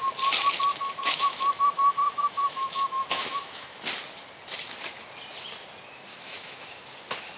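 Boots crunching and rustling through dry leaf litter, loud at first and then scattered and fainter, under a steady whistled note held at one pitch with a slight pulse, which stops about three and a half seconds in.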